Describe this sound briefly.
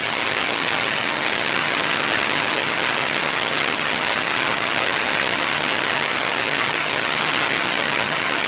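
Small woodland waterfall, a brook cascading down rock ledges: a steady rush of falling and splashing water.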